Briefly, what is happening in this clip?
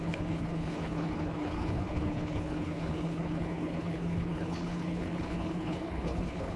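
1977 Cologne Stadtbahn light-rail car running, with wheel and track rumble and a steady motor hum.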